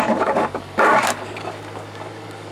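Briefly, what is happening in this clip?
Digger engine running steadily while its bucket works at a large boulder buried in a trench.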